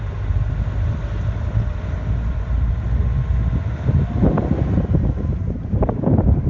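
Vehicle driving on a dirt road: steady low engine and tyre rumble. About four seconds in, wind begins buffeting the microphone in irregular gusts.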